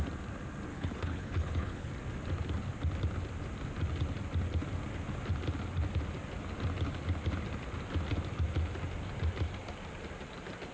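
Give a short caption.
OO gauge model train running past on the layout's track.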